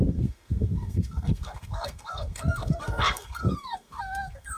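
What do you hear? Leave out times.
Cockerjack (Jack Russell × Cocker Spaniel) puppies whining and yelping.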